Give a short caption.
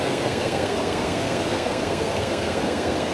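Steady rush of river water running over a rocky riffle: an even, unbroken wash.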